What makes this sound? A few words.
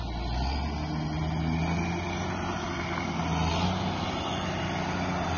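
motor grader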